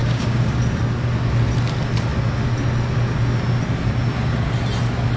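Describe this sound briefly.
Steady ventilation hum in a commercial kitchen, with a low droning note, and a few faint light taps and paper rustles as hands press parchment paper down on a cutting board.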